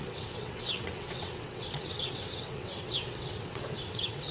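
A bird calling outdoors with short, falling chirps, repeated roughly once or twice a second, over a steady high hiss.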